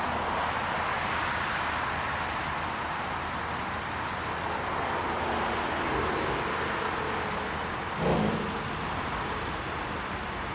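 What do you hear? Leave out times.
City traffic: cars passing close by through an intersection, tyre and engine noise throughout.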